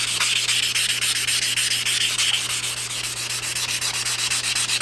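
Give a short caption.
Sanding on a butcher's cleaver.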